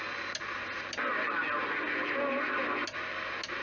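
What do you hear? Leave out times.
President Zachary T CB radio's speaker hissing with receiver static while the channel selector is turned down one channel at a time, with a sharp click at each of about seven steps.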